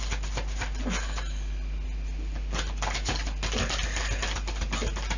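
A deck of oracle cards being hand-shuffled: a run of quick soft clicks and flicks as the card edges slide and snap together, with a short pause about one and a half seconds in before the shuffling resumes. A faint low electrical hum sits underneath.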